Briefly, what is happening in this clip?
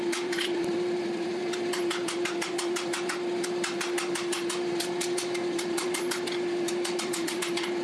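Hot steel billet being forged: many quick, irregular hammer blows on steel over a steady machine hum.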